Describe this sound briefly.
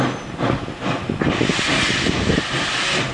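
Canadian Pacific 3716, a 2-8-0 steam locomotive, pulling a train: a steady, even rhythm of exhaust chuffs.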